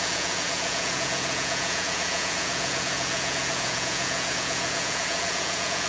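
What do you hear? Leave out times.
2012 Ford F-150's 3.7-litre V6 idling steadily in Park.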